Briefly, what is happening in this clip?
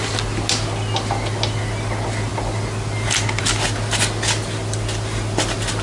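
Light metallic clicks and knocks from a mini metal lathe being handled by hand, its carriage and leadscrew handwheels turned.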